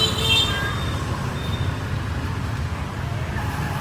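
Steady rumble of street traffic, with a brief high-pitched tone in the first second.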